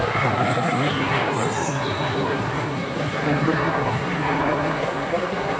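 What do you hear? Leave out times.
Large helicopter flying overhead, its rotor and engine sound loud and steady throughout.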